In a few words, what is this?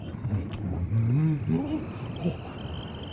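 groan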